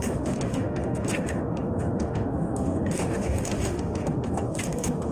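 Steady water noise around a small boat, with scattered light clicks and taps while a fishing longline is hauled in by hand over the gunwale.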